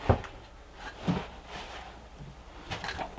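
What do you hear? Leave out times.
Irregular knocks, thuds and clatter of things being handled on wooden storage shelves.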